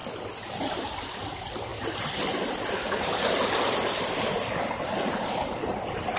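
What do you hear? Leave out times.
Small waves washing onto a bay shore, a steady rush of water that swells and eases in slow surges.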